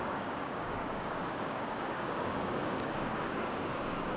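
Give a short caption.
Steady roar of road traffic passing on a nearby road.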